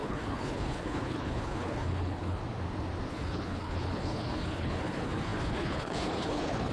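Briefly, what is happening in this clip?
Steady wind rushing over the microphone with a low road rumble, from moving along a street.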